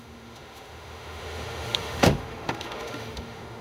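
A Jeep Wrangler door shutting with one solid thunk about halfway through, amid handling and wind noise, followed by a lighter click.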